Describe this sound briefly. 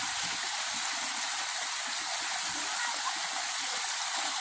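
Small waterfall at medium flow, water pouring and splashing down over rocks into a pool in a steady, even rush.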